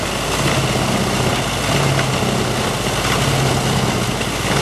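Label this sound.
wood chipper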